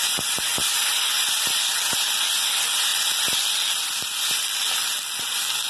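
Basmati rice shallow-frying in ghee with cumin seeds in a pan, a steady sizzle while it is stirred with a spatula, with scattered light clicks.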